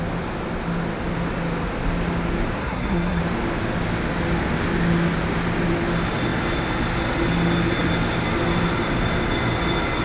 Yangmei Station - Soundwalk
Slowly out of the station from the platform, Sony PCM D50 + Soundman OKM II
Taoyuan County, Taiwan